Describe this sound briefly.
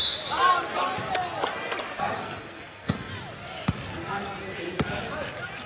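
A basketball bouncing on a hard gym court during play, with sharp thuds scattered through.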